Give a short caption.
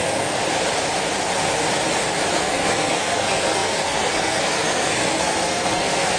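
Steady, unbroken hiss of compressed-air spray guns applying spray-on chrome.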